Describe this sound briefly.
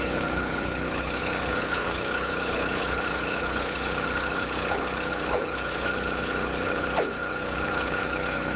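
A trackside engine running steadily at one constant speed, with a few short knocks.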